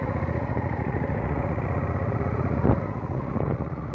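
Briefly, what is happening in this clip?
Motorcycle engine running at low road speed.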